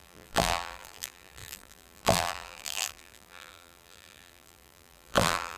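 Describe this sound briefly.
An axe chopping wood.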